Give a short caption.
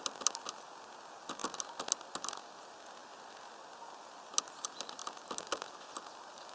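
Tits at a bird feeder pecking at seeds and shifting about on the wood close to the microphone.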